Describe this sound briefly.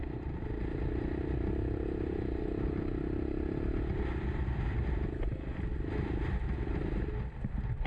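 Motorcycle engine running while riding, over a constant low rumble.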